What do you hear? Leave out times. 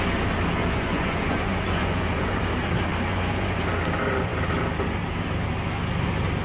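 Miniature park ride train running along its narrow-gauge track, heard from on board: the locomotive's engine drones steadily under the rattle and clicks of the wheels on the rails.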